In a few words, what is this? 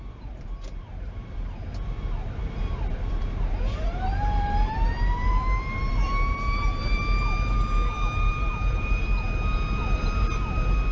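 siren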